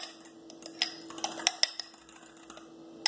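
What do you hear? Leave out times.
Eggs being beaten by hand in a small glass bowl, the utensil clicking rapidly against the glass with a few short pauses, over a steady low hum.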